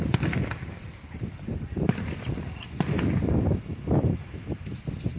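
Wind buffeting the phone's microphone in uneven gusts, with a few sharp cracks of distant fireworks bursting.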